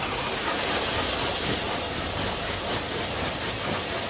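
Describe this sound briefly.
High-pressure water jets from a truck-wash nozzle arm blasting the underside of a cement mixer truck: a steady, loud hiss of spray.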